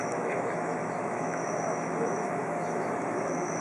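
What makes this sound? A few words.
ambient noise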